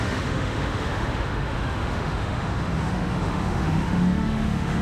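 Steady road traffic noise from cars and motorbikes on a busy street, with one engine note growing louder about four seconds in.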